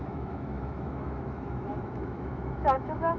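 Turboprop airliner's engines and propeller running on the ground, a steady low drone heard from inside the cabin. A cabin announcement voice comes back in about two and a half seconds in.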